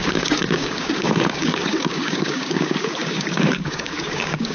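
River water splashing and sloshing around a landing net held in the current, with short irregular splashes.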